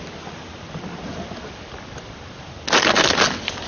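Paper seed sack being handled and cut open: after a near-still start, a burst of crinkling and rustling paper about three seconds in.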